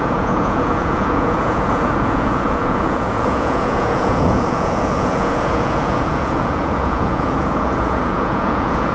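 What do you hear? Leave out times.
Steady road noise of a car driving at highway speed: tyre roar on asphalt and engine hum, holding even throughout.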